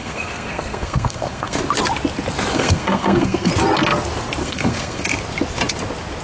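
Scattered light knocks and clicks of fishing rods and a spinning reel being handled against a small boat's hull, over a low hiss.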